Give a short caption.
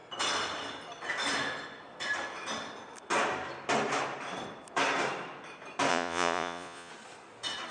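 Glass bottles and jars clinking and clattering as they are thrown by hand into the sorting compartments of an electric glass-recycling truck, where they are sorted by colour.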